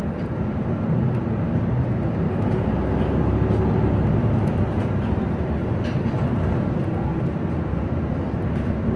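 Cabin noise of a MAN NL323F Lion's City single-deck bus on the move: a steady engine and road rumble, a little louder around three and a half seconds in, with a few short clicks and rattles.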